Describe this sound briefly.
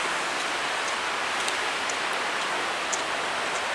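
Steady, even hiss of street noise from a nearby road, with a few faint ticks.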